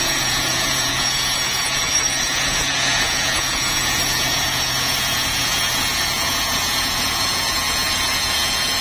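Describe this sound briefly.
Sawmill bandsaw running and ripping a large beam of red meranti hardwood: a steady high sawing noise from the blade in the wood over a low, even hum from the machine.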